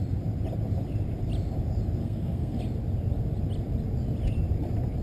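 Outdoor ambience: a steady low rumble with a few faint, short bird chirps scattered through it and a couple of light clicks.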